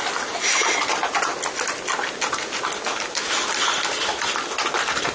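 Boxer dog eating soft food off a paper plate, licking and chewing in a quick, irregular run of wet smacks and clicks.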